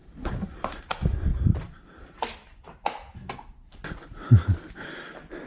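Footsteps on a concrete floor with scattered sharp clicks and knocks of things being bumped and handled, and a couple of low thuds near one and a half and four and a half seconds in.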